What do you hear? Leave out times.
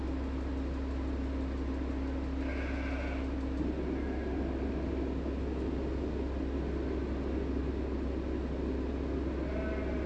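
Steady low mechanical drone of running machinery.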